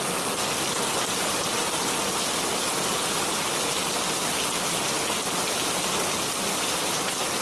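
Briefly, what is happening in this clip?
Steady, even hiss like falling rain.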